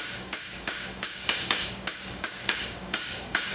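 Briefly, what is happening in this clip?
Blacksmith's hammer forging a red-hot steel tong jaw on an anvil.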